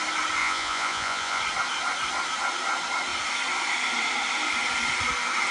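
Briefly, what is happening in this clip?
Handheld electric hair dryer blowing steadily on a wet kitten's fur, an even rush of air with a steady whine.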